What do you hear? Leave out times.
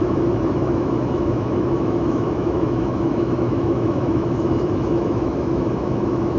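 Steady cabin noise of an airliner in flight, engine and airflow noise blended into an even drone with a low hum.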